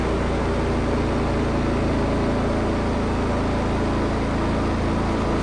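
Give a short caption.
Loncin X-Wolf 700 ATV engine running under load on a chassis dynamometer during a power-measurement run after an engine-firmware re-flash.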